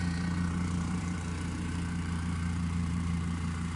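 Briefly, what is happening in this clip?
Petrol vibratory plate compactor running steadily, its small engine and vibrating plate giving a constant low hum as it compacts the base for paving slabs.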